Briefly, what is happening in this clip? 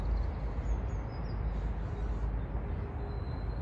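Steady low outdoor rumble by the river.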